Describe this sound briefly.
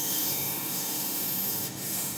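Angle grinder with a small abrasive wheel whining at high speed, pressed against a steel workpiece turning in a lathe.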